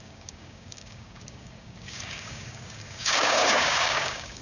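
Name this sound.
net splash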